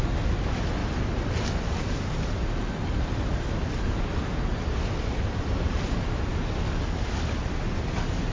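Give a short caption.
Choppy river water washing steadily against a pier, with wind blowing on the microphone throughout.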